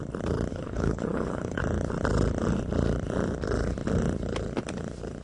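A cat purring: one unbroken purr that tails off near the end.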